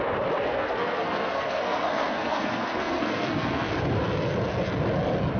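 A pair of Dassault Mirage 2000D jets, each with a single SNECMA M53 turbofan, making loud, steady jet noise as they fly a display pass with afterburners lit.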